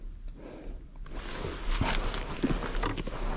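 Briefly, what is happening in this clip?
A person's footsteps and rustling through leaves and brush, with sharp crackles and snaps.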